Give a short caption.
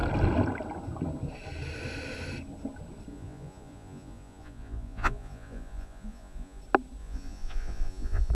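Scuba diver breathing through a regulator underwater.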